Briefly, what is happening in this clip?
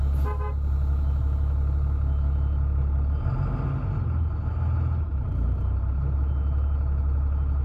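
2009 IC CE300 school bus's 7.6 L MaxxForce DT inline-six diesel running shortly after a cold start, following two weeks of sitting, heard from inside the cab as the bus creeps through the lot. The engine note changes a few times as it pulls along and turns.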